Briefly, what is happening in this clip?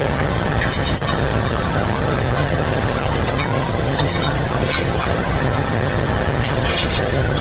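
A spoon stirring chunky stir-fry in thick sauce in a nonstick skillet, with scattered light clicks and scrapes of the spoon against the pan over a steady background hum and hiss.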